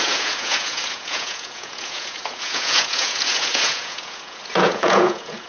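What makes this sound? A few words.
bubble wrap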